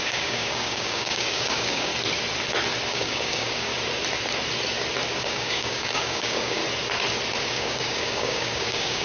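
Pot of water at a boil with soaked basmati rice just added, bubbling steadily with scattered small pops.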